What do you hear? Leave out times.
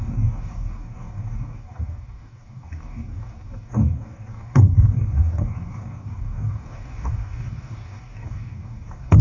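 Outrigger canoe under paddle, with a steady low rumble of water and wind buffeting the microphone.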